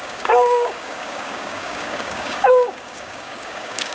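A dog whining in two short, steady-pitched cries, about half a second in and again near three seconds, excited by the trout being played. Under it, the steady rush of a shallow river running over stones.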